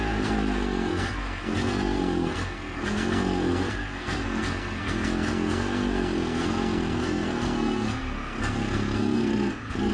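Polaris Trail Blazer's two-stroke single-cylinder engine running and being revved up and down, its pitch rising and falling. Near the end it is blipped in short, even pulses about twice a second.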